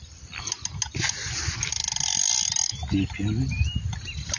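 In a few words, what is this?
fishing reel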